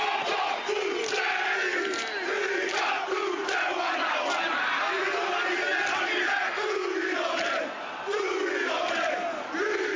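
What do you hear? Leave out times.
A rugby team performing a haka: a large group of men chanting and shouting in unison, in repeated rhythmic calls that fall in pitch, with occasional sharp slaps of hands on bodies.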